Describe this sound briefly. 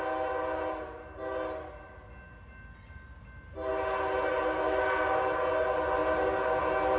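Multi-note horn of an approaching CSX freight train's lead diesel locomotive sounding the grade-crossing signal: two long blasts, one short.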